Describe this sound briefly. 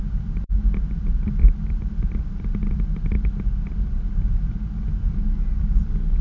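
Car driving at road speed, heard from inside the cabin: a steady low rumble of tyre, road and engine noise.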